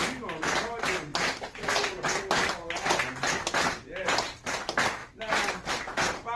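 Hand claps and taps keeping a steady beat, as a group clapping along to a church-style rhythm, with a voice holding long notes near the end.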